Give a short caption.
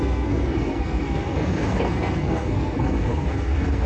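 Odakyu 8000 series field-chopper commuter train heard from inside the car.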